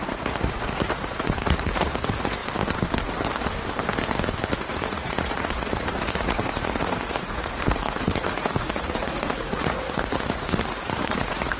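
Rain falling on a tent's fabric roof, heard from inside the tent: a dense, steady patter of many drops with sharper single hits throughout.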